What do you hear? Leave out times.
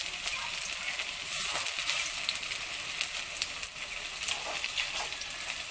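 Gram-flour-battered Malabar spinach pakoras deep-frying in hot oil in a kadai: a steady sizzle with small crackles, as the pakoras are turned with a steel spatula.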